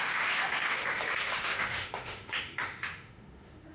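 Applause, thinning to a few scattered claps and dying out about three seconds in.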